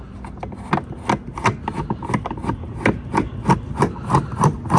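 Steady clicking, about three clicks a second, from a Torx bit and driver as a loosened T30 screw holding the tail light is turned out by hand.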